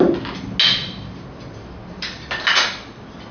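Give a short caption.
Parts of a Jetboil Flash camping stove being handled: scattered clinks and knocks of the metal cup, lid and gas canister.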